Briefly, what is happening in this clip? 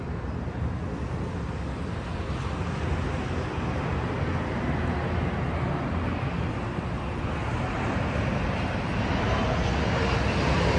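Jet plane flying low overhead.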